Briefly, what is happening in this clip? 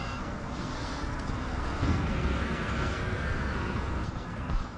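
Steady hum of road traffic.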